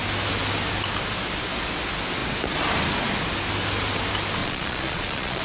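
Amplified playback of a home recording's background noise: a steady hiss with a low hum, and a single faint click about two and a half seconds in.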